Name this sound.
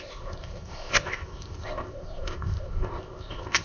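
rooster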